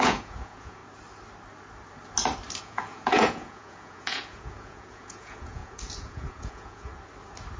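A few sharp clicks and light knocks of small hard objects being handled, the loudest about three and a half seconds in, then fainter low rumbling and ticks, over a faint steady low hum.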